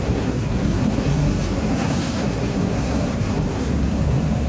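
Pressure washer running: a steady motor hum under the hiss of the water spray, the hiss swelling briefly about halfway through.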